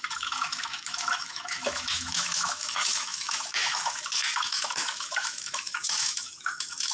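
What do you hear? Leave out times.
An egg frying in hot oil in a pan, sizzling with many sharp crackles and spits.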